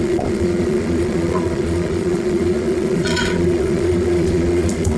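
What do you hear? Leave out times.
Spring rolls deep-frying in a pot of oil, a steady sizzle under a constant machine hum.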